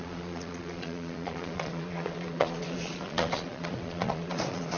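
Irregular wet crunches and sharp clicks, the loudest about two and a half seconds in, as a pit bull chews raw whole fish in its wire crate, over a steady low hum.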